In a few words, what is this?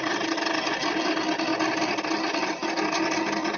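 blood analyzer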